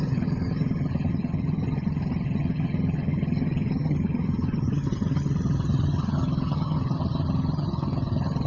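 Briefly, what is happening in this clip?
Walk-behind tractor's engine running steadily under load as it drives steel lug wheels through the soil between crop rows, weeding.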